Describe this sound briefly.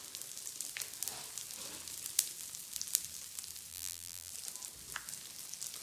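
Pop Rocks candy crackling in clear slime as hands press into it: a steady fizz with scattered sharp pops.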